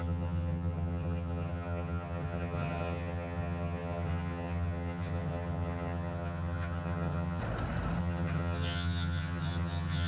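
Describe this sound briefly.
Large-scale garden model train rolling past close by: a steady clatter of wheels on the track with rapid fine clicks, growing louder as the cars go by.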